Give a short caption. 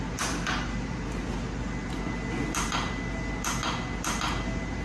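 Push buttons on the base of a Bonavita variable-temperature gooseneck electric kettle clicking under a finger, mostly in quick press-and-release pairs, about nine clicks in all, as it is switched on and set to 90 °C.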